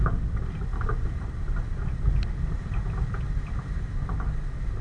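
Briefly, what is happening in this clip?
Land Rover 90 driving through a river ford, its wheels churning and splashing the water, with many short splashes over a steady low rumble.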